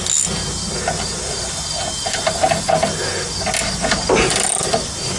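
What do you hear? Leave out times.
Metal clicks and clinks of a wrench working the alternator's mounting bolt while the slipping alternator belt is tightened.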